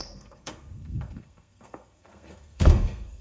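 Interior door with a brass knob being opened: the latch clicks sharply as the knob turns, then a second click and a softer knock follow. About two and a half seconds in comes a heavy thud, the loudest sound.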